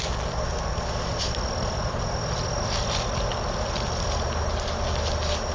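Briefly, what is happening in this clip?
Insects singing in a steady, high-pitched drone over a low rumbling noise, with a few short clicks.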